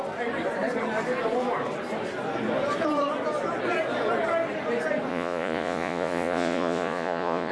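Many voices talking at once, a steady loud chatter with no single clear speaker.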